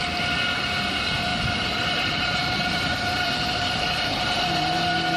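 Whirlpool jets churning and bubbling the water, over the steady drone of the spa's motor.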